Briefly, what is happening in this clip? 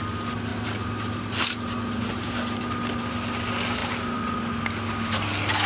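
Loader's diesel engine running steadily at idle.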